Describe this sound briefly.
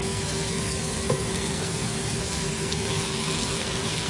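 Shrimp and sliced meat frying in oil in a nonstick frying pan: a steady sizzle, with a few sharp clicks of a utensil and a low steady hum underneath.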